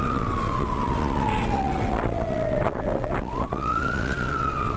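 Fire truck siren wailing over the low rumble of the truck's engine and road noise. The siren's pitch falls slowly for about three seconds, then sweeps quickly back up and begins to fall again. A few short knocks come about midway.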